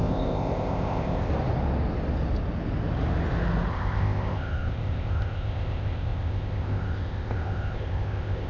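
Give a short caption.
Street traffic.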